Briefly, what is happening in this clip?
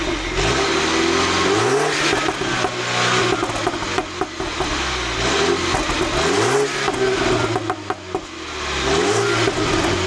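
2016 Mini Cooper S Clubman's turbocharged 2.0-litre four-cylinder engine revved repeatedly while parked, heard at the exhaust tailpipes. Each throttle blip sweeps the revs up and lets them fall away, about a dozen times, with sharp cracks from the exhaust scattered through.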